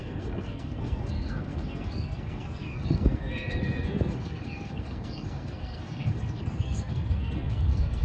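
A horse whinnies once for about a second, a little over two and a half seconds in, over the hoofbeats of a horse trotting on sand arena footing.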